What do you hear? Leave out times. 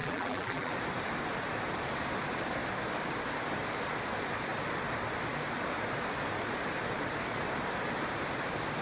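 Steady rushing of a flowing stream, an even noise that holds unchanged throughout.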